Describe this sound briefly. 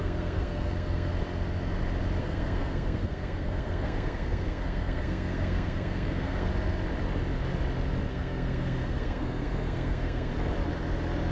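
Small motorbike engine running steadily while riding, heard over wind and road noise.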